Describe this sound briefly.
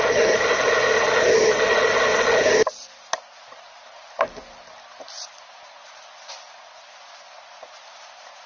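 A small milling machine running with a steady whine.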